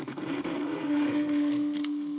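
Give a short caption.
A 45 rpm single playing out on a 1950s Dean portable record player, with surface crackle from the vinyl.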